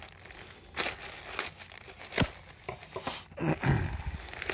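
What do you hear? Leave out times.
Black plastic mailer bag being crinkled, cut and torn open by hand.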